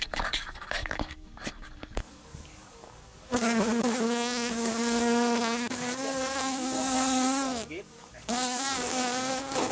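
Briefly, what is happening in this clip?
Honeybees buzzing right at the microphone, a loud droning hum that wavers in pitch as they circle and dart, with a few brief breaks: defensive bees attacking at close range.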